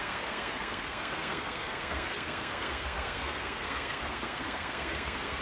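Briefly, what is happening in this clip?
A steady, even hiss of noise, like falling rain.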